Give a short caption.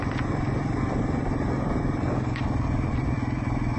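Off-road vehicle running at a steady pace.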